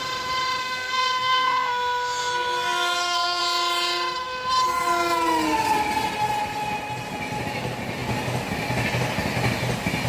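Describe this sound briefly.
WAP-7 electric locomotive blowing its multi-tone horn as it approaches at speed.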